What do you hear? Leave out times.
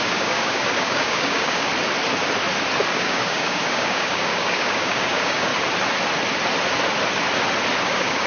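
Mountain stream rushing over rocks and small cascades, a steady, even water noise.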